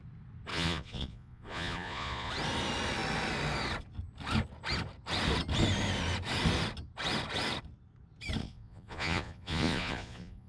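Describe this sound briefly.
Electric motor and geared drivetrain of a Gen8 1/10-scale RC rock crawler whirring in short, irregular throttle bursts as it climbs, with its tyres and chassis scraping and knocking on the rocks.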